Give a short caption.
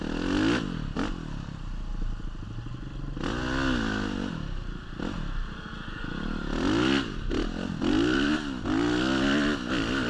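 Honda CRF450 dirt bike's single-cylinder four-stroke engine running under throttle while being ridden over sand.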